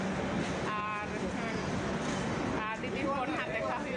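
People's voices talking over the steady low hum of an express train standing at the platform.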